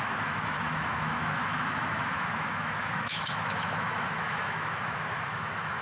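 Steady hiss of outdoor background noise, with two sharp clicks about three seconds in.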